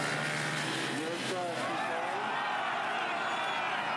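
Ice speedway motorcycles racing on an ice track, their engines running loud and steady, with the pitch rising and falling as they go round.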